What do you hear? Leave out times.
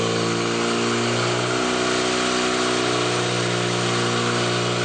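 Portable fire pump's engine running hard while it pumps water to the hoses.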